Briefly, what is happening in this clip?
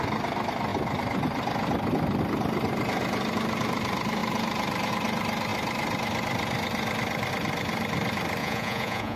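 Scania R 450 tractor unit's 13-litre inline-six diesel idling steadily.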